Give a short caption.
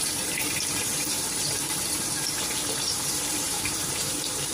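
Fish pieces simmering faintly in masala gravy in a wok: a low, steady hiss with occasional small pops.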